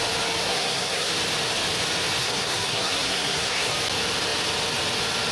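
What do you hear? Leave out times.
Steady woodshop machinery noise running unbroken: a loud even hiss with a faint low hum.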